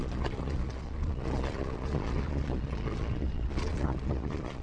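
Wind buffeting the microphone of a bike-mounted camera as a Vitus Sommet full-suspension mountain bike rolls fast down a dirt trail, with many small rattles and knocks from the bike and its tyres over the ground.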